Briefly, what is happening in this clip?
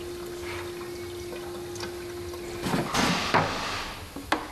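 Green coolant pouring steadily from a plastic gallon jug into a car radiator's filler neck.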